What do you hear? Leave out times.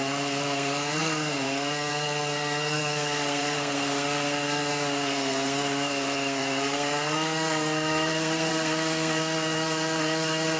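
Stock Husqvarna 3120XP, a big two-stroke chainsaw, running at full throttle while cutting into a large log.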